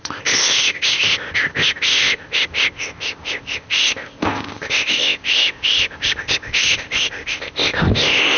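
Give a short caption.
A person making rapid, breathy hissing and puffing noises with the mouth, in the manner of rough beatboxing.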